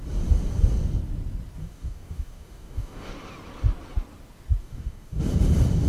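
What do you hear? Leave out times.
Steady heartbeat, a regular run of short low thumps.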